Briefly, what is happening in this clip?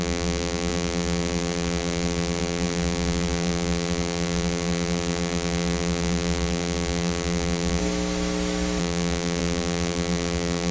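Steady electrical mains hum with a buzzy edge, unchanging in pitch and level, over faint hiss: an electrical fault in the audio feed rather than the sound of the room.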